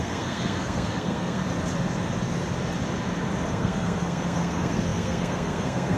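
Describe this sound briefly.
Airbus A340-300's four CFM56 jet engines running at high thrust during the takeoff roll.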